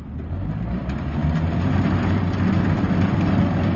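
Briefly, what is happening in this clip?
Yanmar combine harvester's diesel engine running steadily as it harvests rice.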